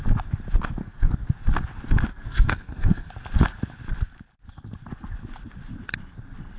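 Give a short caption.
Gordon Setter galloping, heard from a camera on her collar.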